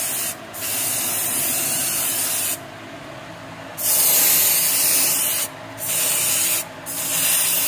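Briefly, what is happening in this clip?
Aerosol can of underbody wax spraying, a steady loud hiss in long bursts broken by several short pauses.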